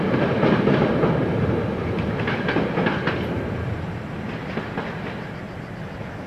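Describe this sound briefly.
Freight train of empty flat wagons rolling away, its wheel rumble and clickety-clack on the rail joints fading steadily.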